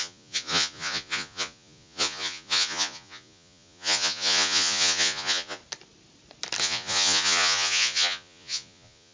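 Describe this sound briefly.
Thin clear plastic bag crinkling as it is handled.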